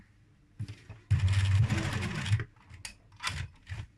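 Sewing machine running in one short burst of about a second, stitching a folded-under hem along the edge of cotton bedding fabric. Two brief knocks follow near the end.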